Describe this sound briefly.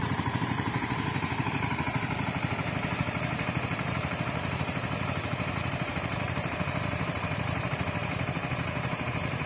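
Small walk-behind power tiller's engine running steadily while it cuts a furrow through the soil, slowly fading as the machine moves away.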